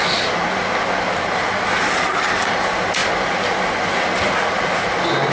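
Steady background noise with a faint low hum, broken by a single sharp click about two and a half seconds in.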